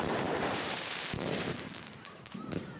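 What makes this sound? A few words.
fireworks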